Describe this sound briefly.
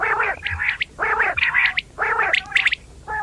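Quail calling.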